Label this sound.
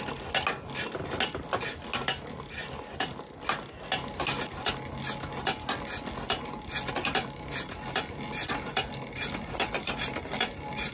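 toy steam engine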